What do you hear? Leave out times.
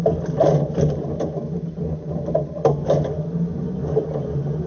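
Electric tram running along narrow-gauge track: a steady motor hum, with sharp wheel clacks over the rail joints and points, often in quick pairs.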